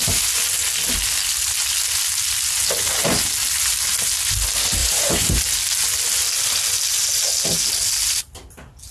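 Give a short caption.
Meat sizzling in a cast-iron skillet, with occasional clicks of tongs and a knife against the pan as it is cut up and turned.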